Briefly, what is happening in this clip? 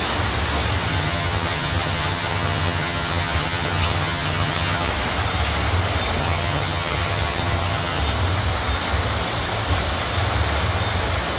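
Heavy rain pouring steadily, an even hiss of falling water with a constant low rumble underneath.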